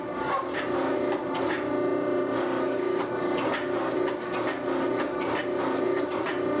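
Forging press running with a steady hum while a hot steel billet is squeezed and turned between its flat dies, with irregular knocks and scrapes of the steel on the dies.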